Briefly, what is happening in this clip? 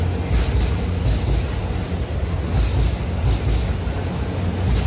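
The JR West 87 series Twilight Express Mizukaze sleeper train rolls past alongside the platform with a steady low hum.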